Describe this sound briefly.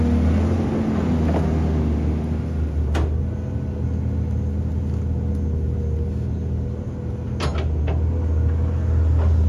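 A heavy machine's diesel engine running at a steady speed, with a couple of sharp knocks.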